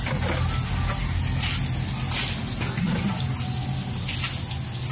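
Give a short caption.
Water running and splashing steadily, with a few short knocks and taps over it.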